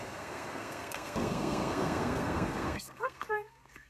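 Rushing water of a shallow, stony creek, with one sharp click a little after a second in. About three seconds in the sound cuts to a quieter room with a low hum and a few brief, faint voice sounds.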